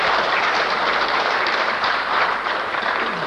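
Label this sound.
applause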